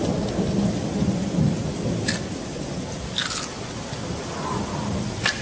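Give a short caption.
Thunderstorm: rain falling steadily with a low rumble of thunder, and a few short sharp ticks scattered through it.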